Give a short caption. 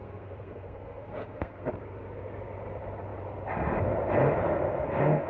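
1967 El Camino's Chevrolet 327 small-block V8 idling steadily.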